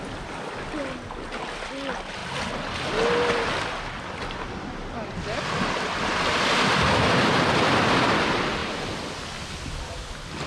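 Sea waves washing onto a beach, with one wave swelling up and breaking about two-thirds of the way through before it fades back.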